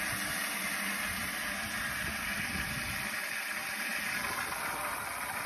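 Garden hose spray nozzle jetting water into a plastic watering can partly full of water: a steady hiss and splash as the can fills.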